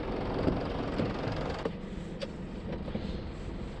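Scania lorry's diesel engine idling with a steady low hum. Heard first from beside the cab, then muffled, as from inside the cab, after an abrupt change about two seconds in. A single sharp click follows just after the change.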